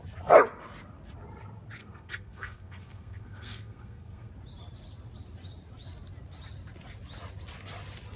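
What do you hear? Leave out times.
A dog barking in single sharp barks, about a dozen in all: a few spread out over the first two-thirds.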